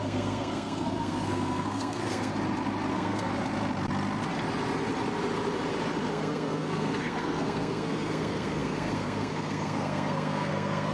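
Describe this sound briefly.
Diesel engines of a farm tractor and a JCB backhoe loader running steadily at idle and low revs, the engine note shifting several times.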